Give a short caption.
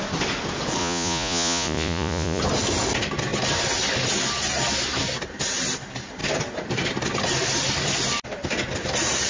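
Automated cable-assembly machine running, its pneumatic actuators letting off short, irregular puffs of air among sharp mechanical clicks.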